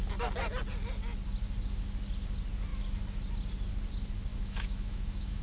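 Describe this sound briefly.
Farmyard fowl calling.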